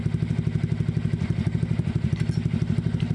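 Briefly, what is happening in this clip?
Honda Click scooter's single-cylinder four-stroke engine idling steadily through an aftermarket SC Project exhaust fitted with its silencer insert, an even, fast-pulsing exhaust note with no revving.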